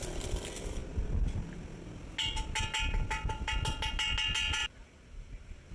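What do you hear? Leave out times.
Stick (arc) welding on a steel truck wheel rim: the arc's steady crackling sizzle.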